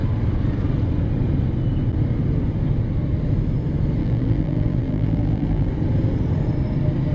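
Motorcycle engine running steadily at low speed in slow traffic, a constant low hum with the noise of the surrounding traffic.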